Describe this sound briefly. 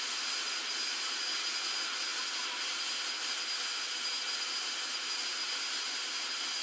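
Cordless drill running steadily at constant speed with a high whine, driving the EZ-Set winder to wind tension into a garage door torsion spring.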